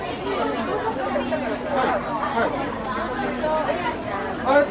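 Indistinct background chatter: several voices talking at once, no words clear.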